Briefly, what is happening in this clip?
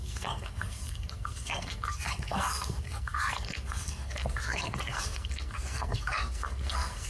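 Boston terrier licking and nibbling a person's hand: faint, irregular wet smacks and clicks of tongue and mouth.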